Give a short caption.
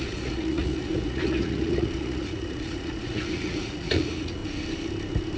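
Outboard motor running steadily.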